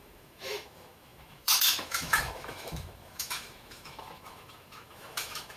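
A scattering of sharp clicks and small crunching taps from clicker training an Australian Shepherd puppy: the clicker marking and the puppy taking and chewing treats. The loudest cluster comes about one and a half seconds in.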